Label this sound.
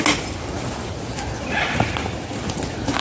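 handling noise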